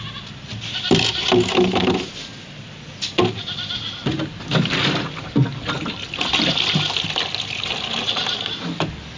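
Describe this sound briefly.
Plastic jerrycan and basin knocking and clattering as they are set down.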